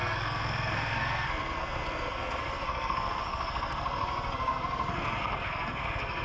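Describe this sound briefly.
Motorcycle engine running at low riding speed, with wind rushing over the helmet-mounted microphone; the engine note rises a little now and then as the throttle opens.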